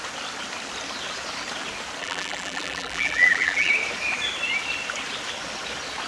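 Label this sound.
bird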